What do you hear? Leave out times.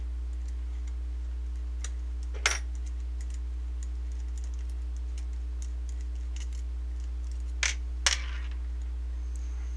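A handful of short, light clicks and taps from an airsoft gearbox shell and its small parts being handled and set down, spread out over a steady low hum.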